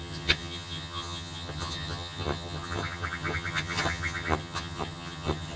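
Small rice-field frogs calling: a fast rattling call of about a dozen even pulses, around eight a second, a little over two and a half seconds in, with fainter pulsed calls before it. Scattered sharp clicks come and go.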